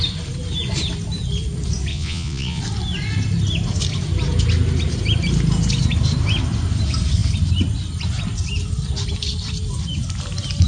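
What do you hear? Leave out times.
Bird calls.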